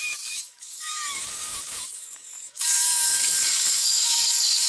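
Power tool cutting through a steel exhaust pipe to take off a rear silencer: a high hiss with a wavering whine, turning suddenly louder and steady from about three seconds in.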